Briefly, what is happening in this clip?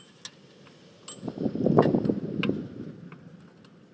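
A 3/8-inch flexible-head ratchet clicking and metal tools clinking in scattered short bursts as a bolt on the power steering pump is turned.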